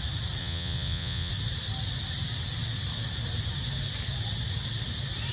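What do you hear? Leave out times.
Steady high-pitched insect chorus over a low rumble.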